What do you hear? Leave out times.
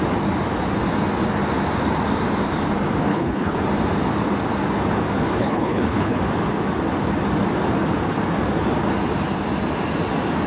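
JR Hokkaido KiHa 40 diesel railcar idling at the platform, a steady engine rumble.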